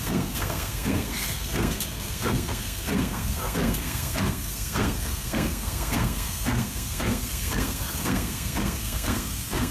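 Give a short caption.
LMS Princess Coronation Class Pacific steam locomotive 6233 Duchess of Sutherland starting away from a standstill. Open cylinder drain cocks hiss steadily.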